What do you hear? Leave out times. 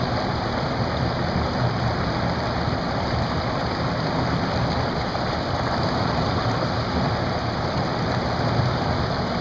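Steady rush of whitewater rapids in a man-made whitewater course, the river running at about 630 cfs and churning through standing waves and foam.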